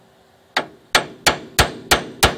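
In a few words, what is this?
hammer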